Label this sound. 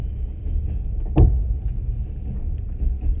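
train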